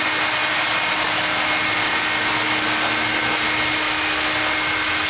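A steady machine hum with a faint high whine and hiss, and a few light clicks.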